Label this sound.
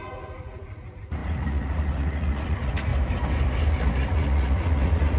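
diesel locomotive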